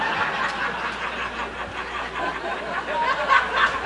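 Stand-up comedy audience laughing at a joke, many voices overlapping in a sustained crowd laugh.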